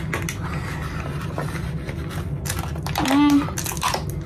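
Plastic toy packaging and small plastic accessories being handled: crinkling with scattered sharp clicks and taps. A short child's vocal sound comes a little past two and a half seconds in.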